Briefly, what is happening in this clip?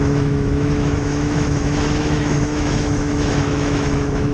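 Arctic Cat snowmobile engine running steadily at cruising speed.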